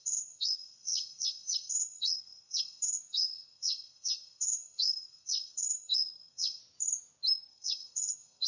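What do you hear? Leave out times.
Caged 'kolibri ninja' sunbird singing without pause.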